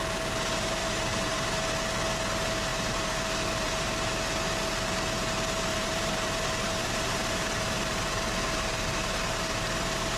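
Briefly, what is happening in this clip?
Helicopter cabin noise in steady cruise: a constant engine-and-rotor rumble with a steady whine over it, unchanging throughout.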